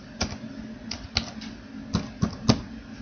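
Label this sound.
computer keyboard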